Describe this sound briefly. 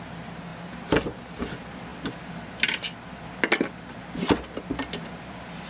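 Scattered knocks and clicks of metal tools and parts being handled at a drill press.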